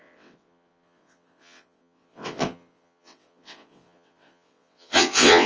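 Two quick sharp clacks at a door about two and a half seconds in, then a woman sniffing loudly for about a second near the end.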